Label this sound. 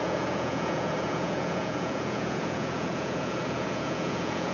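airplane engine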